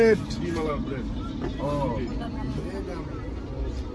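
Steady low rumble of a moving Indian Railways AC three-tier passenger coach, heard from inside, with people's voices over it, loudest right at the start.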